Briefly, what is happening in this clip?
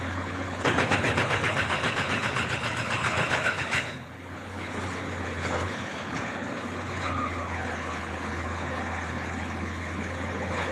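Hydraulic excavator's diesel engine running steadily as it demolishes a brick and concrete building.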